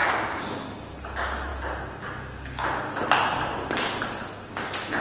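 Table tennis rally: the ball clicking sharply off the bats and the table, a hit about every half second. A louder noise dies away during the first second.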